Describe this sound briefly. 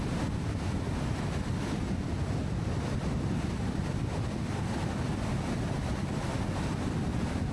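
Steady road and wind noise from a car driving along a highway: a constant low rumble with no changes.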